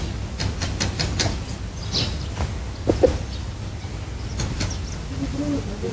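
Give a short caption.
Chickens foraging on grass: faint, soft low clucks among scattered short ticks and rustles.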